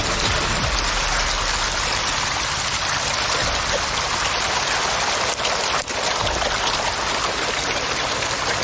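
A dense mass of hybrid catfish churning and splashing at the pond surface, making a steady rain-like patter and hiss, with some low rumble underneath.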